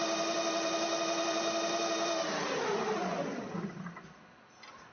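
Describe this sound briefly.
Coreless stretch-film rewinder running at speed: a steady machine whine of several tones over a hiss.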